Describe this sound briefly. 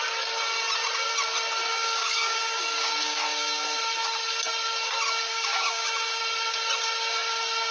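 Hand-work sounds: scattered faint clicks, taps and scraping.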